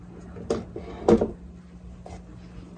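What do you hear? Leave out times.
Light knocks and scrapes of a gessoed art panel being tilted and shifted on its supports by gloved hands.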